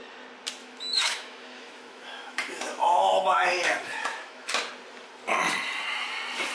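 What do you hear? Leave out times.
Cordless drill spinning a socket to run in the differential carrier's bearing cap bolts.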